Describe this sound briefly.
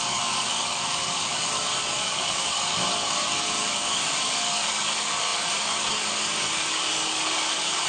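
Large log band saw running steadily as its blade saws along a mahogany log, a continuous machine noise with a strong high hiss.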